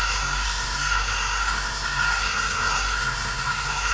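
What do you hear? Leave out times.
Supercharged VW VR6 engine starting for the first time.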